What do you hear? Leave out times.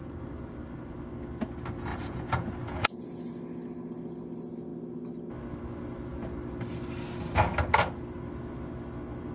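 Hard plastic clicking and knocking as a clip-on egg drawer is slid onto a refrigerator's glass shelf and handled, in many short irregular taps. A steady hum runs underneath.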